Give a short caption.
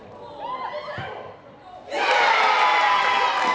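Scattered shouts from players on the pitch.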